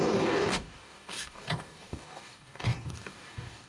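A solid-wood drawer sliding in its runners for under a second, ending in a sharp knock, then a few lighter clicks and knocks as a wooden cabinet door is opened.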